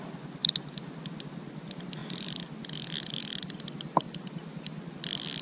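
Ultralight spinning reel's drag buzzing in short clicking bursts, one about two seconds in and a shorter one near the end, with scattered sharp clicks between: a hooked bass pulling line off against the drag.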